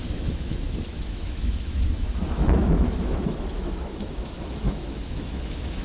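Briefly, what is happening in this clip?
Thunderstorm: steady rain falling throughout.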